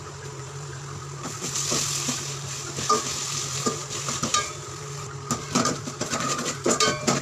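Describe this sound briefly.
A steady low hum under a quiet stretch.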